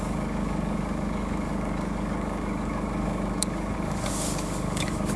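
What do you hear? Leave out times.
GAZ Sobol 4x4 van engine running steadily while driving.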